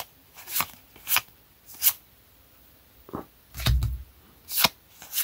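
Foil Magic: The Gathering trading cards being handled and flipped one by one in the hand, a series of about eight short, faint card swishes and snaps.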